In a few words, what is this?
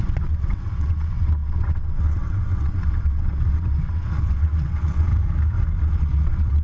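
airplane engine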